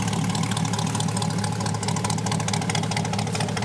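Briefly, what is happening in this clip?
2020 C8 Corvette's 6.2 L LT2 V8 idling steadily through a Soul Performance cat-back exhaust with sport cats, very loud.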